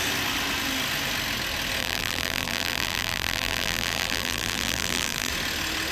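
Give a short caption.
Diesel engine of a NovaBus LFSA articulated city bus, a Cummins L9, running steadily at a constant level.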